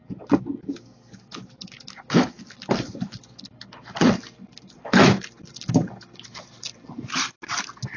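Cardboard shipping case being handled and opened by hand: irregular crackles, scrapes and knocks of cardboard, the loudest about five seconds in.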